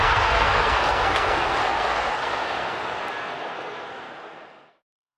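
A rushing noise effect from the logo outro, a steady wash with no pitch or rhythm, fading slowly and gone a little after four and a half seconds in.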